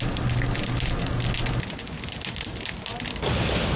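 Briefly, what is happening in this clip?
Campfire of charcoal and wood crackling in a tabletop grill.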